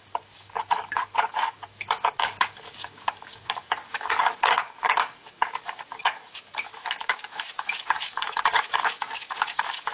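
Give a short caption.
Oil drain plug being turned back into the oil pan of a 2006 Dodge Dakota by a gloved hand: a run of light, irregular clicks and taps.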